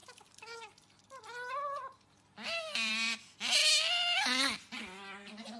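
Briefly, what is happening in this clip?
Pet otter giving a run of repeated high-pitched calls with wavering pitch, a few shorter ones first.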